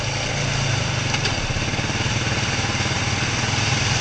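ATV engine running steadily while riding, heard from on board the quad, a constant low drone with no revving up or down.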